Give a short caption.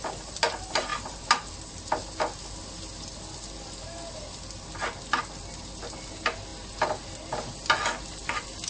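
Chopped garlic sizzling in hot oil in a nonstick frying pan, stirred with a wooden spatula that taps and scrapes against the pan at irregular intervals.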